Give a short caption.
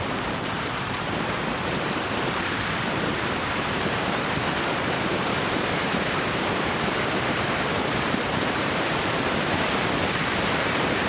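Wind noise on the microphone.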